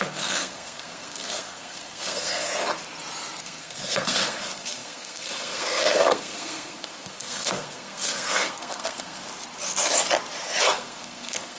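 A chef's knife slicing lengthwise through cucumber on a plastic cutting board: irregular short rasping strokes of the blade, with a few sharp clicks of the knife against the board.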